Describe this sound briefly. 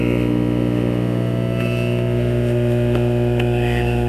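A steady, unchanging low hum with many overtones, like an electrical or motor drone.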